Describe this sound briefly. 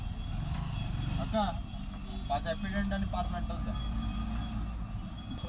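Street noise at a bus depot and market: a vehicle engine running with voices in the background.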